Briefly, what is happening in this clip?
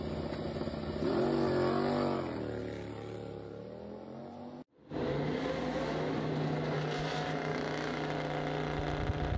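MotoGP racing motorcycles' four-cylinder 1000 cc engines running and being revved, the pitch repeatedly rising and falling.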